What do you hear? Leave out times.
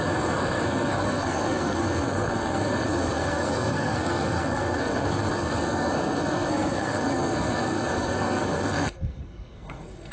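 Handheld butane gas torch burning steadily while it heats a steel screw red-hot.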